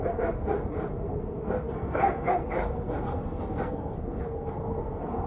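FPV drone's motors whining steadily. Over it, a run of short, sharp sounds comes in quick succession, the loudest about two and a quarter seconds in.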